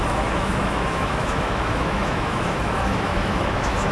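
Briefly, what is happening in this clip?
Steady city street ambience, mostly a low traffic rumble.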